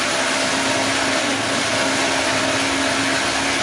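Electric hammer drill boring a 6 mm hole into a plastered masonry wall. The motor runs at a steady speed, with an even grinding noise and a constant hum.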